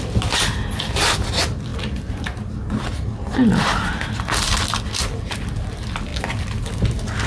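Packaging being handled: a pouch crinkling and rustling with a few sharp crackles as a diamond painting kit is pulled out of it.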